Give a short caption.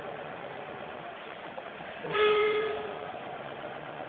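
Heavy truck's engine running steadily as the truck edges onto a log bridge.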